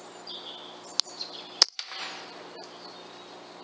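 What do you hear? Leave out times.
Small birds chirping and singing throughout.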